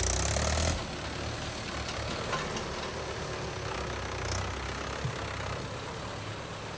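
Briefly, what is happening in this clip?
Diesel engines of a JCB 3DX backhoe loader and a Mahindra tractor running while the backhoe digs earth and loads it into the tractor's trolley, with knocks and thuds from the bucket and soil.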